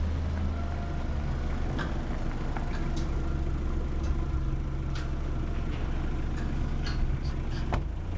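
An engine idling steadily with a low hum, with scattered clicks and knocks over it and one sharp knock about seven and a half seconds in.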